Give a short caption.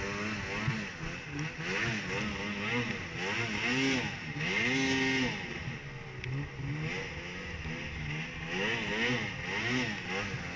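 2017 Arctic Cat Mountain Cat snowmobile's two-stroke engine, revving up and down repeatedly while riding through deep powder.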